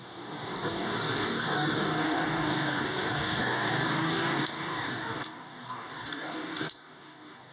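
Hands fitting a phone's plastic back frame onto the handset, with a few sharp plastic clicks in the second half over a steady background murmur.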